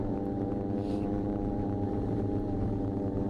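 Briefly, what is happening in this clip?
Motorcycles riding together at speed, among them a Benelli 300 and a Yamaha R15 V4 with an aftermarket SC Project exhaust, giving a loud, steady engine drone.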